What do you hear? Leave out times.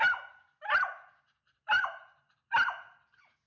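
Beagle barking.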